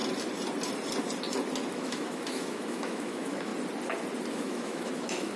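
Wooden spatula knocking and scraping now and then in a frying pan of bananas simmering in butter-caramel syrup, over a steady low hiss.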